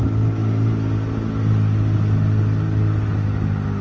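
Small boat's outboard motor running steadily at cruising speed, an even engine hum.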